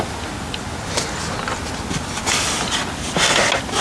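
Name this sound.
power switch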